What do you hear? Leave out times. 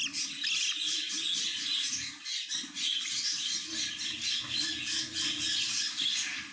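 A brood of budgerigar chicks in a nest box calling together.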